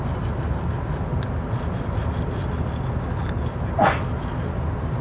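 Teeth being brushed with a toothbrush: soft, quick scrubbing strokes of the bristles on the teeth. A brief vocal sound from the person being brushed about four seconds in.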